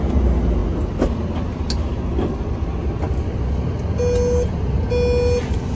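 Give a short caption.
Steady low engine and road rumble of a loaded SITRAK tractor unit on the move, with a few light knocks.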